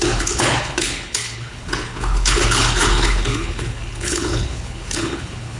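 Irregular clicks and taps of a wire being fastened into the coil terminal of a contactor timer on a wiring board, with a low handling rumble about one and a half seconds in and a sharper click near the end.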